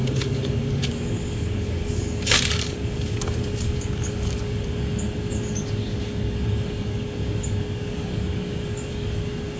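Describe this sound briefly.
Outdoor ambience.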